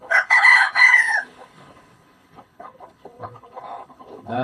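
A rooster crowing once, a call of about a second that ends in a falling note. Then light clicks and taps of small parts being handled on the bench.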